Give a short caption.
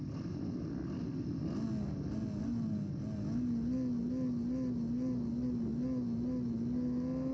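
Mini racing motorcycle engine revved on the starting grid, among other bikes' engines. Its throttle is blipped over and over.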